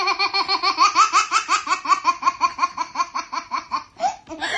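A long, unbroken run of rapid laughter, a high 'ha-ha-ha' at several pulses a second that starts abruptly and slows and softens near the end.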